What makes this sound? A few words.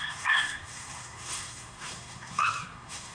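dog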